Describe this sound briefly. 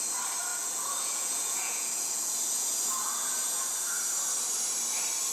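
N700-series Shinkansen train pulling slowly into the platform: a loud, steady rush of running noise, with short high squeals from the wheels and brakes now and then as it slows to stop.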